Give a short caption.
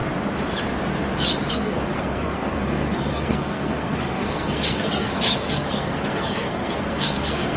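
Wild birds singing and calling: many short chirps and whistled notes, some in quick runs.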